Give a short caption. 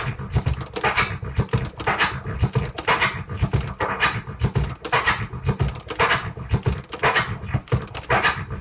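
Turntable scratching of a kick and snare drum sample, cut into a fast even rhythm by crossfader clicks. Each cycle is a 3-click orbit on the forward push and a 3-tear pause on the pull back, giving eight sounds per cycle, repeated without a break.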